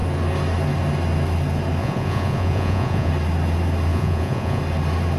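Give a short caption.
565 cubic-inch big-block Chevy V8 making a wide-open-throttle dyno pull.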